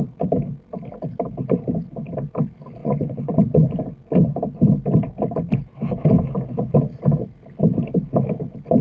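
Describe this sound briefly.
Kayak paddling on choppy water: the paddle blades dipping and the water splashing and slapping against the plastic hull of a sit-on-top kayak, in a steady run of short, irregular splashes and knocks.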